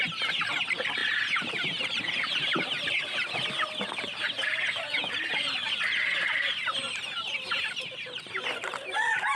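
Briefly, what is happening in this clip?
A large flock of young native chickens clucking and cheeping continuously in a dense chatter.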